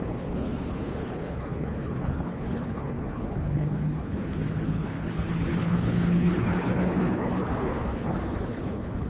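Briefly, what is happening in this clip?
Small sea waves washing on a sandy shore, a steady surging hiss that swells and eases.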